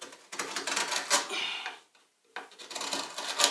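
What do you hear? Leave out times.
Small carving gouge pushed by hand through hard birch, paring shavings from the spoon's bowl: two long scraping cuts.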